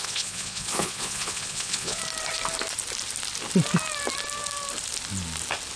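Pork belly sizzling on a hot griddle plate: a steady hiss scattered with small crackling pops.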